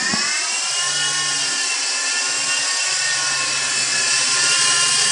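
SKY WOLF radio-controlled toy helicopter's electric motor and rotors whining as they spin up, the pitch rising over about the first second as it lifts off, then holding a steady high whine with a lower hum while it hovers.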